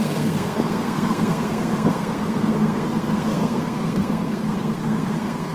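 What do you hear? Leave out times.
Car driving on a wet road, heard from inside the cabin: a steady low engine and road drone with the hiss of tyres on wet tarmac.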